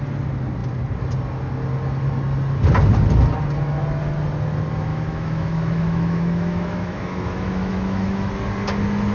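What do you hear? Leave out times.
In-cabin sound of a Mk1 Mazda MX-5 race car's four-cylinder engine running hard under racing load.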